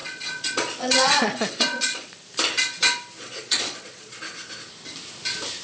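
Metal ladle scraping and clanking against the inside of a metal pressure cooker while stirring tomato, onion and ginger-garlic masala, some strikes leaving a short metallic ring, over a faint sizzle of the frying.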